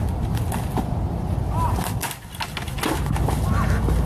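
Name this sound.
footsteps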